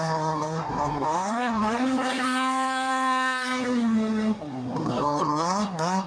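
Snowmobile engine blipping the throttle, then rising sharply to a steady high-rpm run held wide open while the sled skims across the water. About four and a half seconds in the revs drop and go up and down unevenly as the sled comes back onto land.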